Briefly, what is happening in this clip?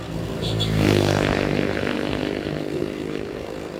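A motor vehicle engine accelerating.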